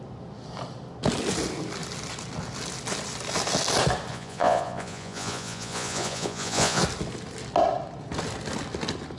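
Crinkling plastic as clear disposable plastic cups are pulled from their plastic sleeve, with two sharp plastic clacks about four and seven seconds in.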